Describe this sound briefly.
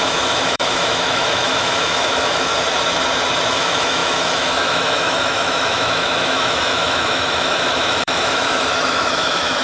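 Oxygen-gas lampworking torch burning with a steady hiss while a glass bead on a rod is melted in its flame.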